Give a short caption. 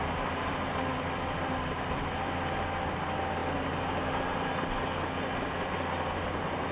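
Diesel engines of heavy earthmoving machinery running steadily, with small shifts in engine pitch.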